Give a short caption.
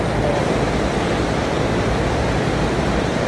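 Steady rushing background noise: an even hiss that holds at one level, with no distinct knocks or voices standing out.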